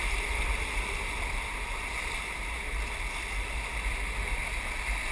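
Steady rush of whitewater rapids around an inflatable raft, with a low rumble on the camera's microphone.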